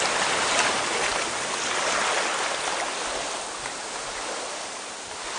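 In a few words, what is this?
ocean waves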